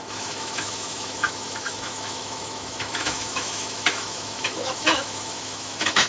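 Pieces of salmon frying in a pan with a steady sizzle. A fork clicks sharply against the pan several times as the pieces are turned, with the loudest click near the end.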